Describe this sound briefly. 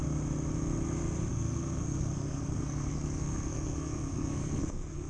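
Yamaha TT-R125 trail bike's single-cylinder four-stroke engine running at steady cruising throttle, heard close up from the bike itself.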